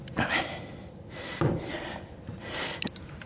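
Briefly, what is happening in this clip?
Tools being handled in a car's engine bay.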